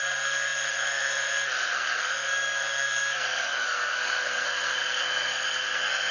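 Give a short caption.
Radio-controlled model boat's motor whining steadily, heard up close from the camera on board.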